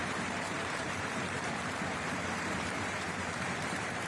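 Large stadium crowd applauding steadily, a dense, unbroken wall of clapping.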